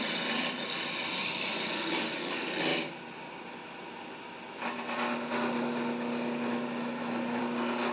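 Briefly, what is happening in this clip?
Electric wood lathe motor running steadily. Over it come four long spells of loud rasping as a tool works the wood.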